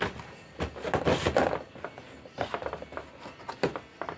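Wooden clothespins handled in a plastic tub: scattered light clicks and rubbing at irregular intervals.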